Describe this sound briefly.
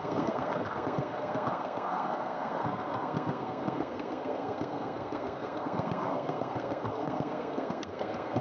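O gauge Heljan Class 37 model diesel locomotive running along garden railway track: a steady rolling rumble of wheels and motor, with irregular sharp clicks from the wheels on the rails.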